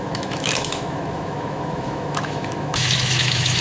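A quiet low hum with a few soft clicks, then about three seconds in, whole trout begin sizzling as they fry in oil in a pan.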